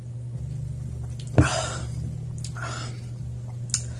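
A man sipping beer from a glass, then a click and two breathy exhales after the sip, about a second apart. A steady low hum sits underneath.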